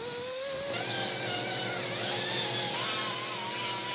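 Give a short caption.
Bodywork on a VW Beetle's steel floor pan.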